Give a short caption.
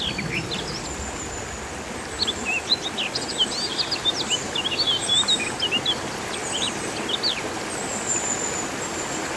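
Wild birds chirping in bursts over the steady rush of a forest stream and small waterfall.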